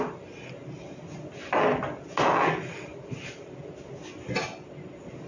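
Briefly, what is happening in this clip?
Metal spoon scraping and knocking against a non-stick frying pan while stirring a thick, creamy curry sauce: about seven separate short strokes with quiet gaps between them.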